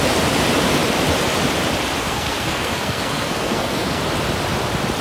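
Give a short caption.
Small ocean waves breaking and washing up a beach.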